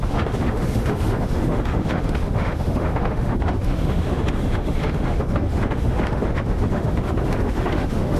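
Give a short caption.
Steady road and engine rumble inside a moving passenger van, with wind buffeting the microphone.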